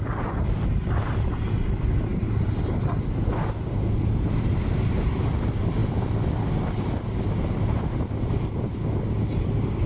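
Motorcycle riding at cruising speed: steady engine sound mixed with wind rushing over the microphone.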